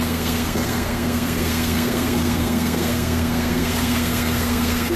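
Electric aquarium pump running with a steady low hum and an even rushing hiss over it.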